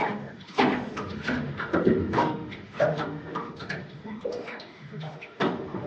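Water lapping and slapping against the hull of an aluminum fishing boat in irregular splashes.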